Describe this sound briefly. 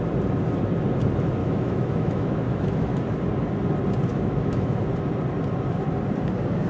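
Steady road and engine noise heard from inside a moving car's cabin: a low, even rumble with faint scattered ticks.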